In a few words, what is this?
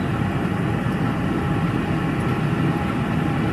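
wind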